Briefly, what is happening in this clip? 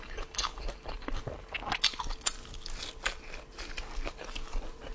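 Close-miked mouth sounds of a person eating rolled flatbread wraps (guozi bing) filled with shredded vegetables: repeated crisp bites and wet chewing, picked up by a lapel microphone. A faint steady hum runs underneath.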